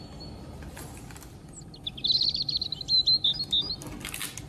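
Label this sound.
bird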